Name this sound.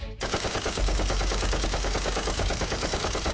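gunfire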